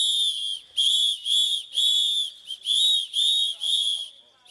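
Protesters blowing pea whistles in a loud run of short, shrill blasts, roughly two a second, some with a warbling trill.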